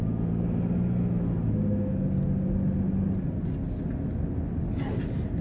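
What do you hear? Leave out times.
Engine hum and road rumble inside a van's cabin while driving, steady.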